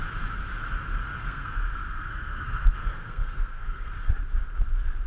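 Cross-country skis gliding fast in a snow track with a steady hiss, wind rumbling on the camera microphone, and a couple of short knocks.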